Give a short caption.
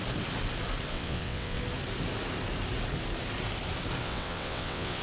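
Heavy rain pouring steadily on a car, heard from inside the vehicle.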